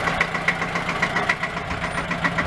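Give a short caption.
1964 Deutz D15's single-cylinder air-cooled diesel running with an even, rapid chug while the tractor backs out of the shed and drives off at low speed.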